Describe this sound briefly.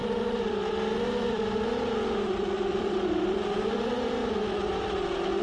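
FPV racing quadcopter's 2500 kV brushless motors spinning DAL V2 props on a 3S battery, a continuous whine whose pitch rises and dips with the throttle, over a steady rushing noise.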